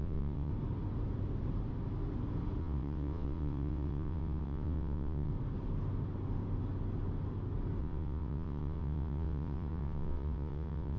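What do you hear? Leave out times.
BMW 220d xDrive's four-cylinder diesel car cruising at motorway speed: a steady low engine and road rumble, with the engine note drifting slightly in pitch now and then.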